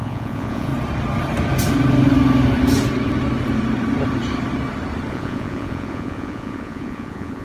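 Low mechanical engine-like hum that swells to a peak about one and a half to two and a half seconds in and then slowly fades, with two short sharp noises about a second apart near the peak.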